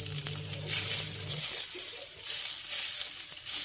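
Sliced chilies, shallots and garlic sizzling in hot oil and a little water in a stainless-steel wok as oyster sauce is poured in, with louder surges of sizzling as the mixture is stirred with a spatula. A steady low hum runs underneath and cuts off about one and a half seconds in.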